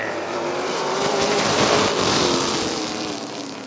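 Pack of vintage stock cars accelerating away at the green flag, their engines rising in pitch; the noise swells to a peak about halfway through, then fades as the field pulls away.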